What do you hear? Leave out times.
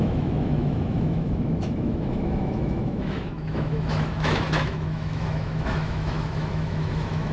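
ATM Class 1500 tram running: a continuous rumble of wheels on rails.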